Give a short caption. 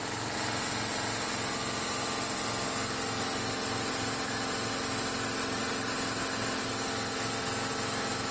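Truck diesel engine idling steadily, heard from inside the cab, with an even throb.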